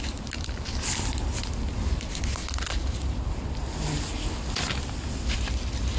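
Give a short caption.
Scattered faint crackles and snaps as oyster mushrooms are broken and pulled off a decaying log by a gloved hand.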